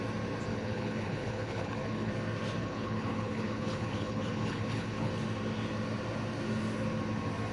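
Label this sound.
machine hum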